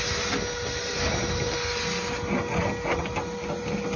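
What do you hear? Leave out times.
Canister wet/dry vacuum cleaner running steadily with a constant motor whine.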